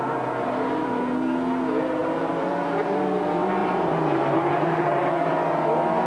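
Several racing sidecar outfits' engines running at high revs, their pitches rising and falling as the outfits accelerate, change gear and pass.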